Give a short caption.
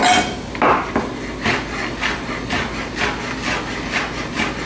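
Chef's knife chopping cilantro on a cutting board.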